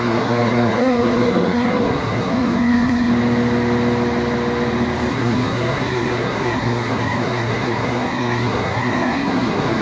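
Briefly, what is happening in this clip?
Steady diesel engine hum from a new train moving slowly along the platform, with a low drone and a couple of steady tones that waver slightly.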